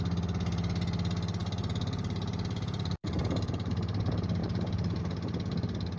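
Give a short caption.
Inboard engine of a motorized outrigger boat (bangka) running steadily under way, with water and wind rushing past the hull.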